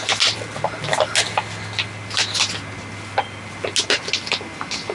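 A sheet of printer paper being folded and creased by hand: scattered, irregular crinkles and rustles, with a faint steady hum underneath.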